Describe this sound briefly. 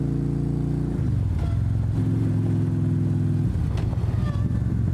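Victory Cross Country motorcycle's V-twin running loud through short-baffle mufflers while riding.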